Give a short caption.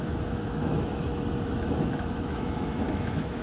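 JR Central 313-series electric train running, heard inside its front motor car.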